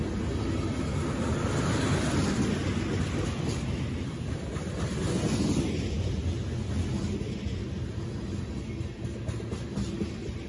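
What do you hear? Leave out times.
Tank cars of a CSX ethanol unit train rolling past close by: a continuous rumble and clatter of steel wheels on the rails, swelling louder a few times as cars go by.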